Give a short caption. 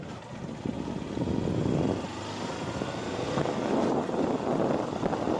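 Wind buffeting the microphone of a camera carried on a moving motorcycle, mixed with road and engine noise.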